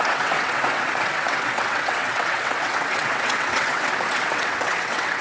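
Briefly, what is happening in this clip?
Audience applause in a theatre: steady clapping from many hands, greeting an award recipient.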